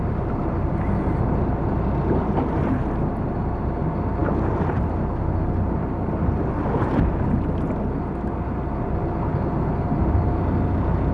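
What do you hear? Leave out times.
Boat's engine running steadily at idle while the boat drifts, with wind buffeting the microphone.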